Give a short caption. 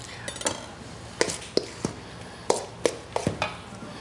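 A spoon clinking and scraping against a stainless steel mixing bowl as its contents are stirred.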